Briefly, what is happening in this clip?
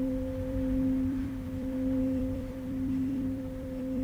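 Large singing bowl ringing on after a strike.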